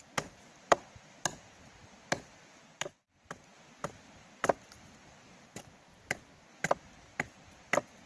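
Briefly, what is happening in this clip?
Wood being chopped by hand with a bladed tool.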